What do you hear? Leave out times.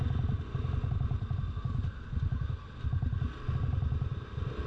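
Bajaj Pulsar RS200's single-cylinder engine running as the bike climbs, its pitch rising and falling with the throttle and gear changes, heard under heavy wind rush on the microphone.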